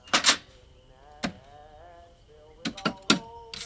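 Metal clunks and clicks from an old Coca-Cola vending machine as a glass bottle is handled and levered against the machine's built-in bottle opener. The loudest clunk comes about half a second in, and a quick run of clicks comes near the end.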